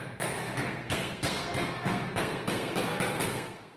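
Rapid hammer blows on the mosque ceiling, about three a second, struck overhead from a stool during ceiling-panel work. The blows stop a little before the end.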